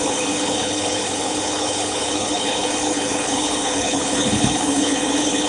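Candy front-loading washing machine spinning a sudsy load: a steady motor whine over the swish of the drum, with one brief low thud about three-quarters of the way in.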